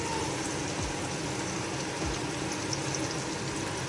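Tomatoes and onion paste frying in hot oil in a pan: a steady sizzle with small crackles.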